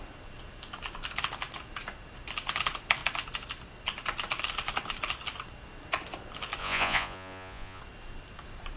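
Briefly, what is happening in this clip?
Computer keyboard typing in quick runs of keystrokes, broken by short pauses.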